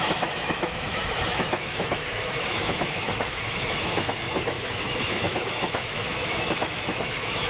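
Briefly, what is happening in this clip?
A freight train's container wagons rolling past close by: a steady rumble of wheels with a rapid, continuous clickety-clack as they cross the rail joints, and a faint high ringing from the wheels on the rails.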